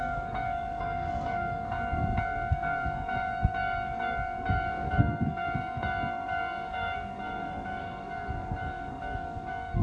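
Japanese railway level-crossing warning bell ringing steadily, about two strokes a second: the crossing is active and its barriers are coming down for a train. Near the end a run of low thumps and rumbles joins in.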